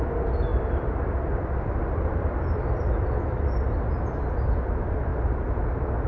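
Outdoor ambience: a steady low rumble, with small birds giving short, high chirps scattered throughout.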